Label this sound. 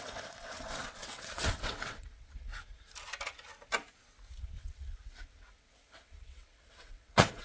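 shovel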